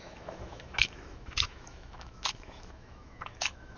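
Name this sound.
chewing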